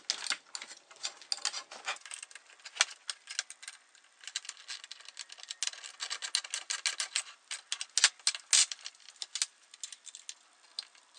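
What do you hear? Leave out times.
Small metal hardware and a steel mounting plate clinking and rattling as they are handled and fitted to a plastic fuse box by hand, in irregular clusters of sharp clicks and clinks.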